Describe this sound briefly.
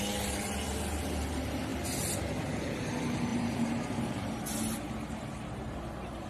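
Street traffic: engines of cars, a bus and motorbikes running and passing.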